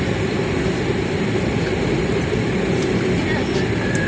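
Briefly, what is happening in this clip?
Steady drone of aircraft engines and rushing air heard from inside the cabin during flight.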